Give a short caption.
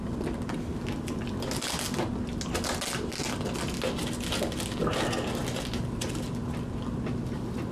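Dry papery tomatillo husk crinkling and tearing as it is peeled apart by hand.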